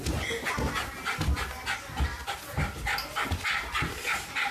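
A dog panting in quick, repeated breaths, with scattered low thumps of footsteps or phone handling.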